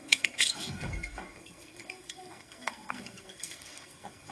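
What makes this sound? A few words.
lovebird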